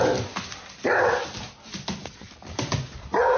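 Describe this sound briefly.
A dog barking in short loud barks, about a dozen in all, some singly and some in quick pairs.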